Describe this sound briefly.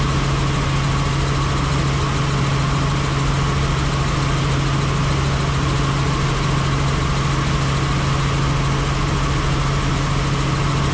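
Helicopter in flight: a loud, steady, unchanging drone with a low hum and a fainter higher whine over a constant rush of noise.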